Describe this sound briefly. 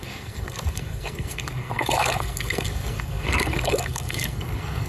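A hand sloshing and splashing in muddy water at the bottom of a dug-out hole: a couple of short splashes.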